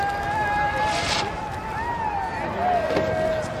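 Drawn-out voice calls, whoops held on one pitch and a few gliding cries, over a steady outdoor hiss, with a short burst of hiss about a second in.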